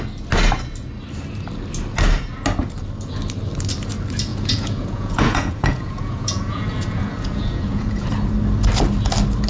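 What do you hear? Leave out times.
Cleaver knocking on a wooden chopping board while cutting garlic cloves: a few separate heavy knocks.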